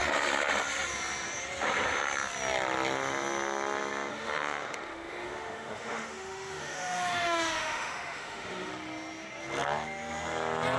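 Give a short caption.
Radio-controlled helicopter flying 3D aerobatics, its rotor and motor pitch sliding up and down with each manoeuvre.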